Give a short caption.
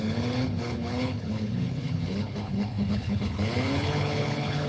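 Compact demolition derby cars' engines revving up and down as the cars ram each other.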